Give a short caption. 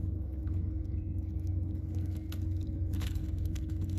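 Water pouring and dripping off a wire-mesh keep net as it is lifted out of the sea.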